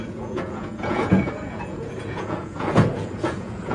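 Pillar drill drilling a mild steel truck wheel rim plate, with irregular metal clunks and knocks over the machine's hum. The loudest knock comes about three seconds in.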